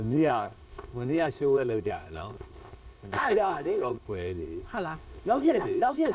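Conversation in Burmese, with food sizzling on a tabletop grill pan underneath the voices.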